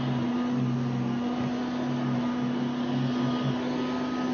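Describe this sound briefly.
1979 Goblin Housemaid GL888 upright vacuum cleaner running steadily while pushed back and forth over carpet. It gives a steady motor hum whose lower tones waver with the strokes.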